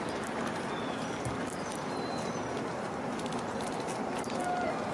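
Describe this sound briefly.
White-breasted nuthatch at a tray feeder of nuts and seed, making scattered small taps and clicks as it lands and pecks. A few short, faint bird chirps come through now and then.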